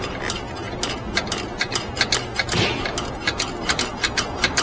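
Hand socket ratchet clicking in quick, slightly uneven strokes as a bolt is turned: a few faint clicks, then from about a second in a steady run of about four to five sharp clicks a second.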